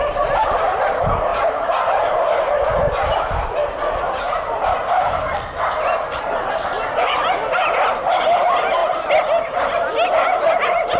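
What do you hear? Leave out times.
A large pack of dogs barking and yipping at once, many barks overlapping without a break. The dogs have just been let out of their pen.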